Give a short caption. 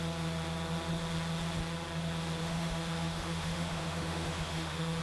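Kong Copter X8 octocopter's motors and propellers humming steadily at a constant pitch, heard close from the drone's own camera.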